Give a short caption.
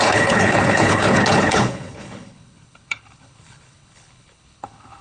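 Bench drill press motor running steadily with a constant high whine while drilling into scrap wood.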